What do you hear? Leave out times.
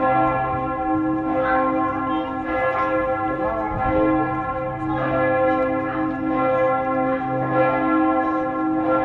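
The largest bell (bell 1) of Würzburg's Neumünster ringing alone in its swing.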